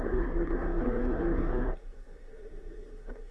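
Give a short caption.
Steady wind and tyre noise on a bicycle-mounted action camera's microphone while riding.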